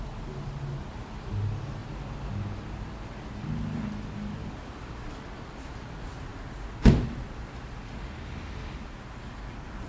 Rednal, Birmingham, UK - Lickey Hills (outside)
Recorded at a bus stop not far from Lickey Hills Country Park with a Zoom H4N.